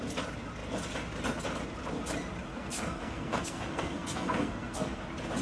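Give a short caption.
GE B23-7 diesel-electric locomotive running past at close range, its diesel rumbling under a steady clicking of wheels over rail joints.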